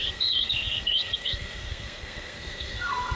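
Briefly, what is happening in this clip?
Wild songbirds singing, several bursts of quick high chirps and trills with short pauses between, along with a couple of lower, falling calls.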